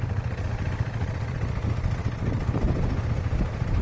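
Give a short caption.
Motorcycle engine idling steadily at a distance, a constant low hum with no revving.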